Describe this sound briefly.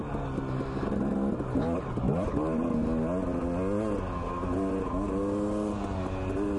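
Husqvarna TE 250 two-stroke dirt bike engine under load, its pitch rising and falling over and over as the throttle is opened and closed.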